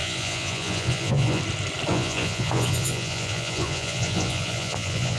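Chicken pieces sizzling gently in hot oil in a pot as ground spices go in, with a few faint clicks.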